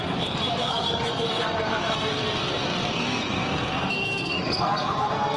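Loud, steady street din of a dense festival crowd and slow traffic: many overlapping voices mixed with the running of motor vehicles, with no single sound standing out.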